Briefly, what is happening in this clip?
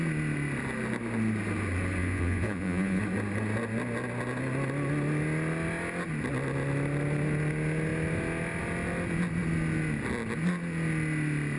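A Formula 2 single-seater's 250 hp Renault engine, heard onboard at speed, its revs climbing repeatedly through the gears and dropping at each shift and under braking.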